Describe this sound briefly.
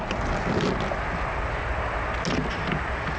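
Wooden beehive frames knocking and clicking against each other and the hive box as they are shifted by hand, about a dozen short sharp knocks over a steady background rush.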